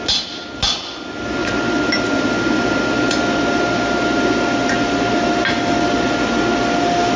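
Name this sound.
hammer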